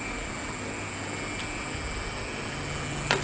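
Plastic toy truck rolling down a wooden board, its wheels giving a steady high whine over a low rumble. The whine stops a little after two and a half seconds in, followed by a few sharp knocks as the truck bumps into a toy bus.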